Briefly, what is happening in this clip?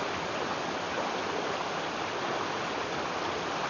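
Flowing water, such as a stream, rushing steadily and evenly without a break.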